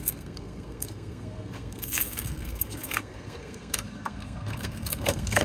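A bunch of keys jangling and clicking against a door lock and handle, in a series of short, irregular metallic jingles.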